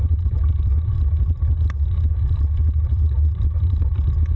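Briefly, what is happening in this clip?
Loud, steady low rumble of wind buffeting and ride vibration on a bike-mounted action camera as a mountain bike rolls along a dirt track.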